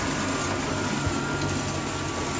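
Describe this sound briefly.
Old 22 HP black oil diesel stationary engine running steadily, driving a belt-driven flour mill grinder, with a constant hum and a steady higher whine over it.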